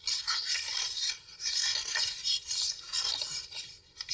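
Paper rustling and scraping as the pages, tucks and inserts of a handmade junk journal are handled and turned, with a sharp click about a second in.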